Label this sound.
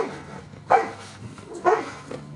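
dog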